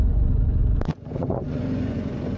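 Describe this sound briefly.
BMW R1250 GS Adventure's boxer-twin engine heard from the saddle.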